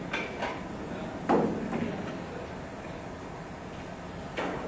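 A few short knocks near the start, one louder thud about one and a half seconds in, and another knock near the end.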